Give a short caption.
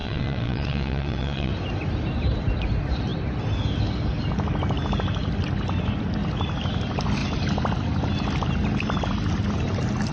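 A fishing lure being retrieved through lake water: light splashing and a few small clicks over a steady low rush of wind on the microphone.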